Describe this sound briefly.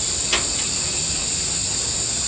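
Crickets chirping in a steady, high-pitched night chorus, with a couple of faint clicks of a fork on a plate.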